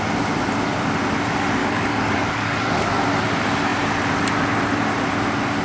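A parked truck's engine running at a steady idle, with cars passing on the street and a single sharp click about four and a half seconds in.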